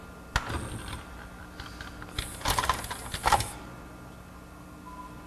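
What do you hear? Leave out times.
Disc-changer mechanism of a Pioneer PD-DM802 magazine CD player clicking and clacking as it moves a disc.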